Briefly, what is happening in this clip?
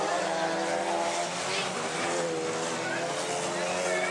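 Several standard-class race cars running on a dirt track, their engines revving up and down in overlapping rising and falling notes.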